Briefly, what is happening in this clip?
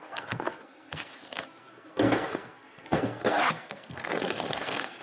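Cellophane shrink wrap crinkling and tearing as a 2015-16 Panini Prizm basketball hobby box is unwrapped and opened by hand, in irregular crackling bursts with brief pauses.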